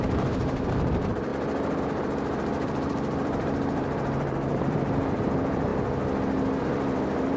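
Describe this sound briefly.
Helicopter rotor and engine noise heard from aboard the aircraft.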